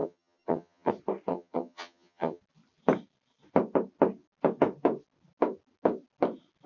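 A quick, uneven series of light taps or knocks, about two to three a second.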